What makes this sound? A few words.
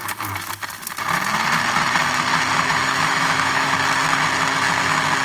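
blender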